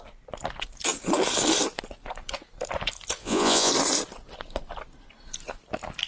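Noodles slurped close to the microphone in two long sucking pulls, about a second in and again past the middle, with wet chewing and small mouth clicks between them.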